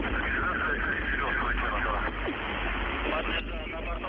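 Air-to-ground radio from the Soyuz crew cabin during ascent: a faint voice speaking under heavy, steady radio static.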